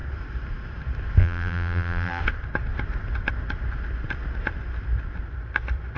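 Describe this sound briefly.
Wind buffeting the camera microphone of a skydiver flying under an open parachute canopy.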